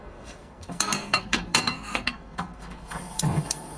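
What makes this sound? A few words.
kitchen cooking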